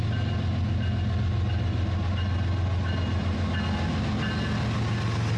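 Steady train running noise: a loud low rumble with short faint high tones recurring every half second or so.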